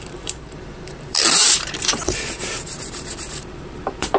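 Metal shears cutting through a strip of hook-and-loop Velcro tape: one short rasping cut about one and a half seconds in, then a couple of small sharp clicks near the end.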